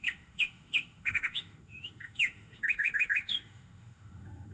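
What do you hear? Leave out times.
A bird chirping: a string of short, sharp, high chirps.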